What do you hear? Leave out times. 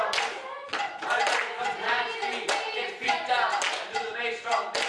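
Repeated hand clapping with a voice singing into a microphone, in a small room.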